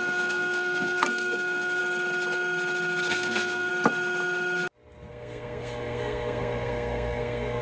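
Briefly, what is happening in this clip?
Steady electrical hum with several fixed tones and scattered light clicks and taps of hands working on wooden drawers and their metal slides.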